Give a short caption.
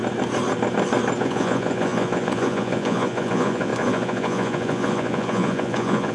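Hand file rasping in light, repeated strokes against a pipe maker's spoon bit turning in a small metal lathe, over the lathe's steady motor hum. The filing is smoothing the bit's ball-nosed profile and taking down the file marks.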